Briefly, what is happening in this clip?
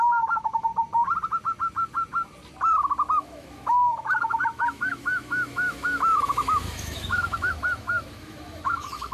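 Zebra dove (perkutut) singing: phrase after phrase of rapid staccato cooing notes, each phrase ending on a lower held note, with short pauses between phrases.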